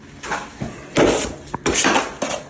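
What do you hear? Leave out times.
Steel drywall knife scraping in repeated bursts of short strokes as it spreads and feathers quick-set (20-minute) joint compound on a ceiling, with quieter pauses between the bursts.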